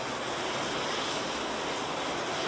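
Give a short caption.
DSPA 5 aerosol fire-suppression generator discharging into a burning compartment: a loud, steady hissing rush as the aerosol floods the room to put out the fire.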